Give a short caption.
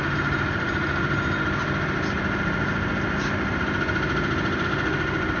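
High-voltage pulse modulator cabinet running, giving a steady electrical hum with a constant high whine over it and a couple of faint ticks.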